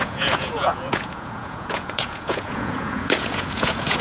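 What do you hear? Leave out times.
Baseball smacking into a leather catcher's mitt and fielding gloves.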